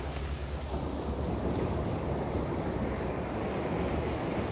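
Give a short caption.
Sea waves breaking and washing onto the beach.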